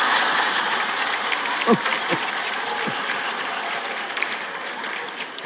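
Audience applause and laughter, loudest at the start and dying away slowly, with a few short voices laughing out about two and three seconds in.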